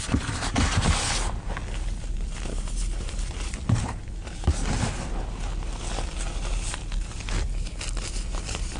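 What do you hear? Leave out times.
Hands crushing and crumbling cornstarch and gym chalk balls in a bowl of powder: a steady crunchy crumbling with several sharp cracks as chunks snap.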